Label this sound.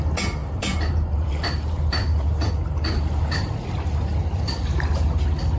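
knocking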